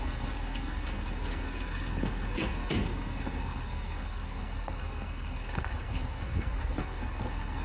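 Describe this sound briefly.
A GMC Sierra 3500 HD's diesel engine running steadily at low speed while the truck tows a fifth-wheel trailer through a tight turn.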